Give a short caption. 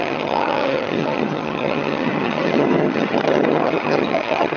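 Indistinct voices talking over steady outdoor background noise.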